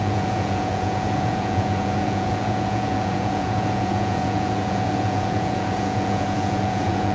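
Steady hiss with a constant low hum and a held mid-pitched tone, unchanging in level.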